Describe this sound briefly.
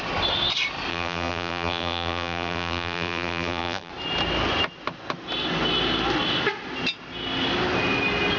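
Busy street noise: traffic running with horns tooting and voices in the background, broken by several abrupt cuts in the sound.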